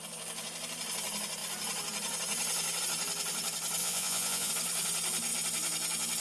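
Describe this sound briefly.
JET JWL-1442 wood lathe motor humming steadily while a bowl gouge rough-turns a macrocarpa (Monterey cypress) bowl blank.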